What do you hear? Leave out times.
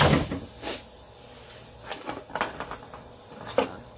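Knocks, clicks and rustling from handling the parts and packaging of a condenser microphone kit during unboxing.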